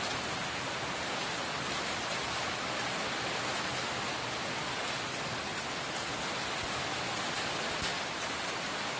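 Heavy rain pouring in a Kalbaishakhi (nor'wester) storm: a dense, steady, even hiss.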